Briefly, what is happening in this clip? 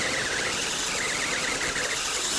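A cordless drill drives a 3.5-inch carbide-tipped hole saw deep into a wooden beam, running steadily under heavy load with a whine that rises and falls. The saw is cutting hot enough to make the wood smoke and strain the drill.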